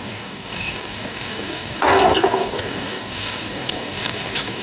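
Food sizzling steadily in a frying pan on the stove, with one sudden louder knock about two seconds in.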